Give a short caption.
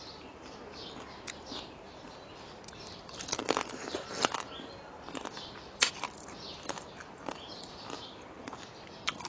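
A person biting and chewing pieces of crab, close to the microphone. Scattered sharp crunches and mouth clicks come irregularly.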